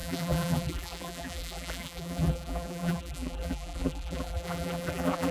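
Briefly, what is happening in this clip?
Woven sacks of corn rustling and bumping as they are lifted and loaded onto a motorbike.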